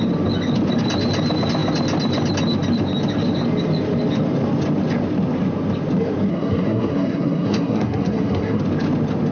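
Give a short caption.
Excavator travelling on its steel tracks, heard inside the cab: a steady diesel engine and the tracks clanking and clicking.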